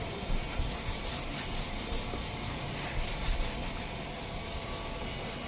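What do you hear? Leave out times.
Microfibre cloth rubbing back and forth over a car's plastic door handle, in bursts of quick strokes, wiping on a cleaner to strip old silicone residue. A few soft thumps come through between strokes.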